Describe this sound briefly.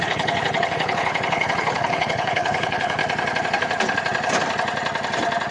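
Landmaster LM650 UTV's 653 cc engine idling while parked.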